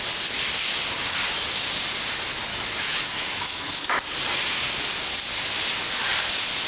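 Shower head spraying water steadily onto a person and the tiled floor: a constant, even hiss.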